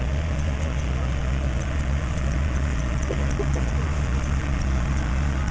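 Rock buggy engine running steadily at low revs, a constant low drone as the buggy sits or creeps at the base of the hill. A few short faint squeaks come about three seconds in.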